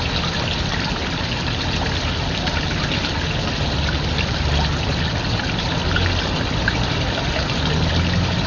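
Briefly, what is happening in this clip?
Water trickling and splashing steadily as it runs over the rocks of a small backyard pond waterfall into the pond.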